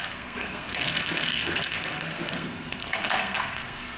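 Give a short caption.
Plastic packaging rustling and crinkling as night-latch lock parts are handled and lifted out of a cardboard box, with a few light clinks of metal parts.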